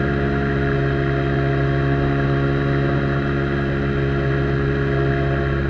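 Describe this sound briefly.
Outboard jet motor on an inflatable boat running steadily under way.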